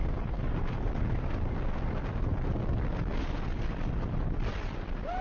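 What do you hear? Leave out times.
Wooden roller coaster train running at speed down the drop and through the track: heavy wind buffeting the microphone over the rumble and clatter of the wheels on the wooden track.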